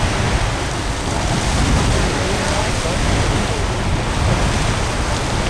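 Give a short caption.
Castle Geyser erupting in its water phase: a steady rushing of water jetting from the cone and falling back. Wind rumbles on the microphone.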